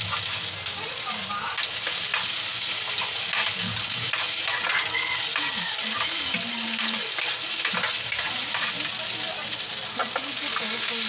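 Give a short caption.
Chopped onion sizzling in a frying pan, with a spatula scraping and clicking against the pan as it is stirred.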